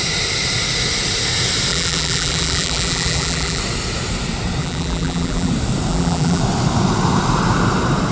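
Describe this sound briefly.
Twin-engine F-15-type fighter jet taxiing past, its jet engines whining with a steady high tone over a rushing noise. The sound grows louder as the jet approaches and passes.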